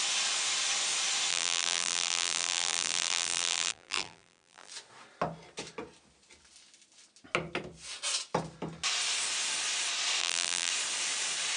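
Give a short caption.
Angle grinder with an abrasive disc grinding a steel cleaver blank, a steady loud grinding hiss.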